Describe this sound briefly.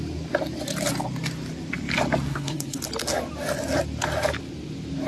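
Plastic toy truck wheels crunching and scraping over dry dirt and small stones as the truck is pulled along, with irregular clicks and crackles over a steady low hum.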